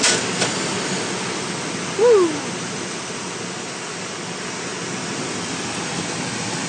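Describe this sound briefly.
Steady rush of air over a glider's canopy in flight.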